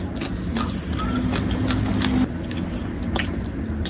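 A person quietly chewing a mouthful of tortilla soup with fried tortilla strips, with small wet mouth clicks scattered throughout.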